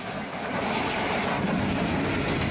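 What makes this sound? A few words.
freight train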